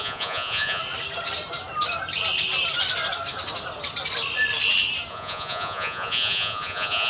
Bay Beach Wildlife Sanctuary, East Shore Drive, Green Bay, WI, USA - Bird Frenzy
Wisconsin, United States of America, 5 April 2013, 14:30